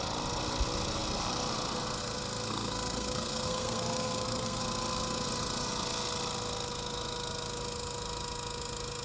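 Small hovercraft's engine and air propeller running steadily at low speed over snow, a dense machine noise with a steady whine through it.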